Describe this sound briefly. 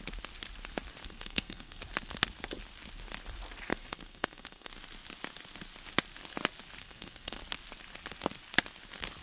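Food frying in a pan: a steady sizzle with many irregular sharp pops and crackles.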